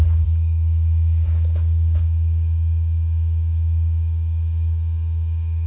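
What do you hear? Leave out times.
Steady low electrical hum with a few faint clicks.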